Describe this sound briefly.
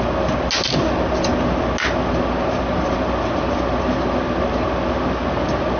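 A handful of sharp, short metallic clicks and taps, spread out, as the metal Saito FA-130T twin-cylinder model engine is gripped, turned and worked on by hand during disassembly, over a faint steady background hum.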